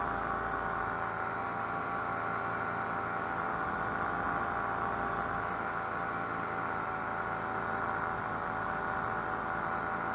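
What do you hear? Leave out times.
Paramotor's two-stroke engine and propeller droning steadily in flight.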